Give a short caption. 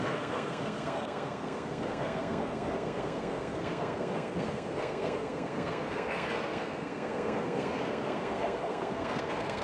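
St. Louis Car R42 subway train running at speed through a tunnel: a loud, steady noise of wheels on rail and motors.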